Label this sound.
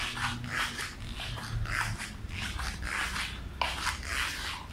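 footsteps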